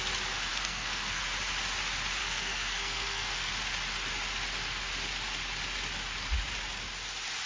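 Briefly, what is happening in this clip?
N-gauge model trains running on the layout track, among them a KATO E235 series 1000 15-car set: a steady rushing hiss of small wheels on rail with a low hum underneath.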